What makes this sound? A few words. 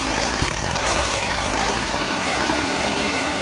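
tractor engine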